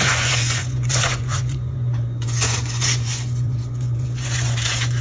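Crisp, flaky phyllo pastry of a cheese byrek crackling and tearing by hand in several short irregular bursts, over a low steady hum.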